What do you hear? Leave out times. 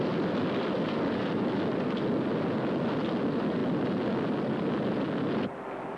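Explosion in a ship's cargo hold of chemical drums.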